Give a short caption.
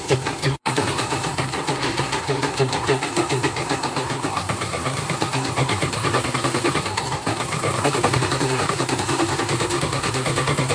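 Computerised embroidery machine stitching out a design: the needle mechanism running at speed in a steady, rapid clicking rhythm as the hoop moves.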